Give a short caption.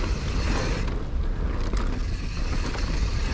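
Mountain bike descending a rough downhill trail at speed: a continuous, loud, rushing rumble of tyres on dirt and rock, with chain and suspension rattling over the bumps and wind noise on the bike-mounted or helmet camera's microphone.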